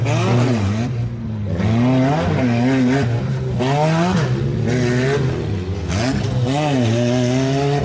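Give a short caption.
Off-road competition 4x4's engine revving hard and unevenly as it is driven over a dirt course, its pitch climbing and falling repeatedly with short drops in level, with a voice over it.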